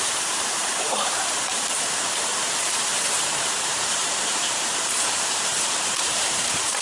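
Steady rushing of river water and a nearby waterfall, with a few brief rustles and clicks over it.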